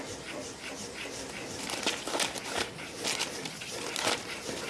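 Ballpoint pen scribbling hard back and forth on a sheet of paper on a table: a run of scratchy strokes, with the loudest ones about two seconds in and again a little after four seconds. It is a test scribble to see whether the pen still writes.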